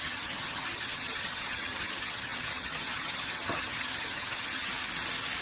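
Oil-coated, seasoned fajita vegetables sizzling steadily on an electric griddle set to 350°F, medium-high heat.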